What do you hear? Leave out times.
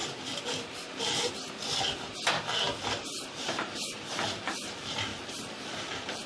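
Drain inspection camera and its push cable being fed down a pipe: irregular scraping and rubbing with sharp clicks and knocks, over a steady hiss.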